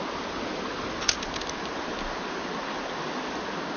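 Shallow river flowing steadily, a constant rushing of water. About a second in, a sharp click followed by a few fainter ticks.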